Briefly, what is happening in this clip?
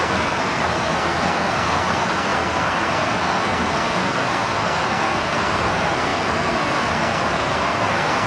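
Steady rushing noise of high-speed airflow during in-flight refuelling, even and unbroken, with no distinct tones or clicks.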